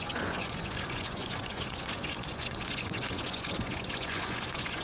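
Banana-stem batter frying in a pan over a wood fire: a steady sizzling hiss with many small crackles and pops.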